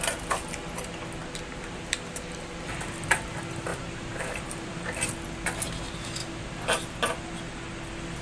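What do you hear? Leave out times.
Glass bangles jingling and light clicks and taps on a metal plate as bananas are peeled and set out by hand.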